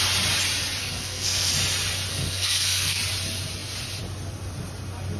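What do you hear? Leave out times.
Steam-hauled SL train venting.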